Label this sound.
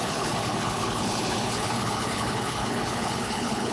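scraper engine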